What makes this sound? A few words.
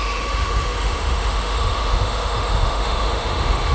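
train whistle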